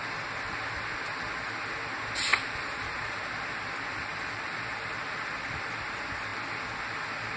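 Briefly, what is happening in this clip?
Steady hiss of background noise.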